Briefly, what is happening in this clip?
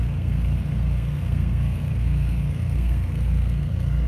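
Wind buffeting the microphone: a steady low rumble that flickers rapidly, with little else above it.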